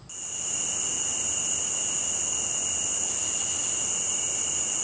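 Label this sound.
insects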